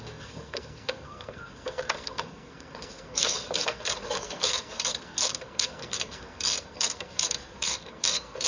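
Hand socket ratchet wrench clicking as a bolt is turned on the radiator and condenser support. A few scattered clicks come first, then a steady run of about three clicks a second from about three seconds in, and a sharper knock just before the end.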